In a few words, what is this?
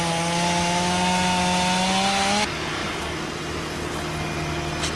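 chainsaw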